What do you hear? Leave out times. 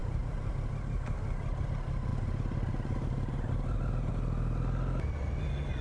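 Superbike engine running while riding, with wind noise.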